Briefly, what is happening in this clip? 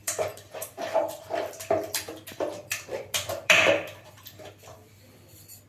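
A steel tumbler mashing and scraping a wet vegetable mixture in a nonstick pan, with metal clattering against the pan and wet squelching.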